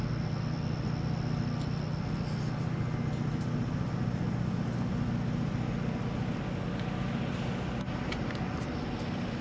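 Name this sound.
diesel locomotive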